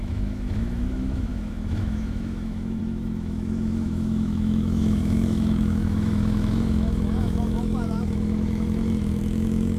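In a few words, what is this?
motorcycle engine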